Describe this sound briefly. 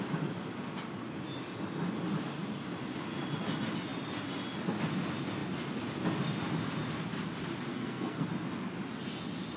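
Freight train cars rolling past: a steady rumble of steel wheels on rail, with clicks from the rail joints and several brief high-pitched wheel squeals.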